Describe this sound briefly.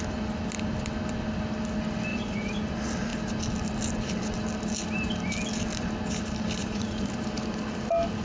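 Butter starting to melt in a hot cast-iron skillet over a charcoal grill, with faint scattered crackling. A few sharp clicks and knocks stand out over a steady low hum.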